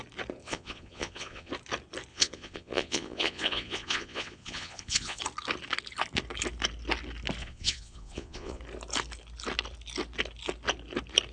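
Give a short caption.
Close-miked chewing of steamed giant scallop meat: a steady run of wet mouth clicks and smacks, with a few louder sharp clicks.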